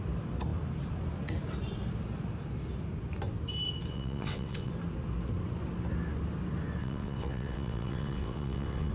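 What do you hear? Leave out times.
A heavy fish-cutting knife chopping through a whole fish into steaks on a wooden log chopping block.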